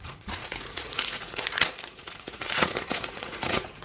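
Foil Match Attax trading-card packet crinkling in the hands in irregular bursts as it is opened and the cards are taken out.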